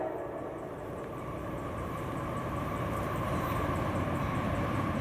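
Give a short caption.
Freight train's diesel locomotive horn sounding in several blasts.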